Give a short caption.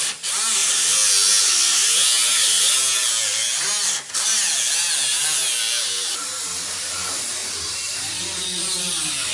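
Angle grinder cutting through the sheet-metal roof of a pickup cab, its whine wavering up and down as the wheel bites in and eases off.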